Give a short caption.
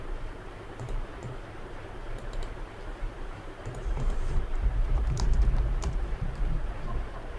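Typing on a computer keyboard.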